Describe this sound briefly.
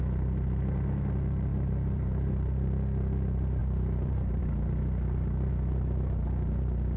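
CF Moto side-by-side's engine running steadily under way on a trail, with a low rumble.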